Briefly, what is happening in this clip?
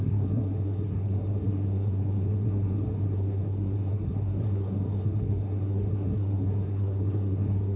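Cabin noise of an ATR72-500 turboprop in cruise: the Pratt & Whitney PW127 engines and six-blade propellers give a loud, steady, low drone, heard from a window seat beside the engine.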